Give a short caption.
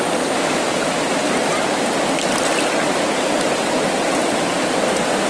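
Swollen flood water of the Nysa Kłodzka rushing over a river weir and churning downstream: a steady white-water rush.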